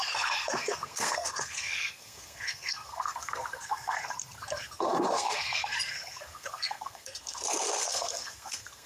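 Small waves lapping and splashing against a rocky shoreline, in uneven swells, with scattered small clicks.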